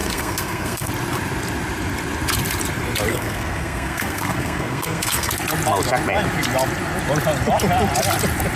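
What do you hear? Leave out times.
Farmed shrimp flicking and jumping in a feeding tray lifted from the pond, making scattered sharp clicks and small splashes, over water trickling and dripping from the tray.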